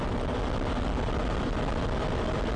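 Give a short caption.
Class 465 Networker electric multiple unit's traction motors whining, several tones slowly rising in pitch as the train gathers speed, over heavy wind rumble on the microphone.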